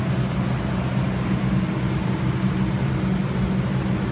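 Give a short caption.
Steady low hum with an even background rush, unchanging in level or pitch: the background ambience of a large building.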